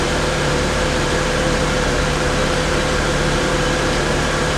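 BMW car's engine idling, a steady hum with a constant mid-pitched tone.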